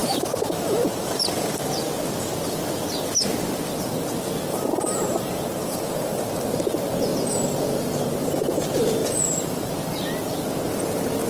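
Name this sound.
pigeon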